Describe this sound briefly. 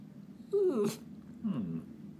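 Miniature schnauzer whining in short calls that fall in pitch, stressed at a cat it has spotted, with a short sharp sound.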